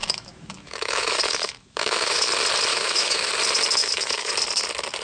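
Dried popcorn kernels pouring from a hand into a metal bowl of kernels, a dense rattle of many small clicks. It comes in handfuls: a short pour ending about one and a half seconds in, then a longer, steady pour that stops just before the end.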